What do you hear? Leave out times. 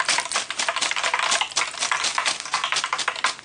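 Hot deep-frying oil in a small pan crackling faintly around loose bits of batter: a dense, irregular run of small pops.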